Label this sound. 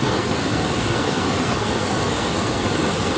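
water cascade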